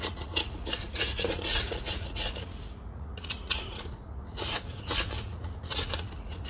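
Dried paint being scraped off an artist's palette: irregular rasping scrape strokes with a short pause about three seconds in. The paint is wetted but still really stuck.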